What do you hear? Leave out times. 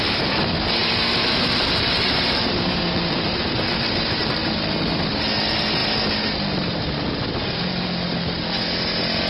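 Buggy engine running under way.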